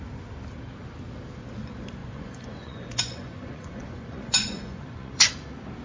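Metal serving utensils clinking against a metal mixing bowl as a salad is tossed: three sharp clinks in the second half, over a low steady hum.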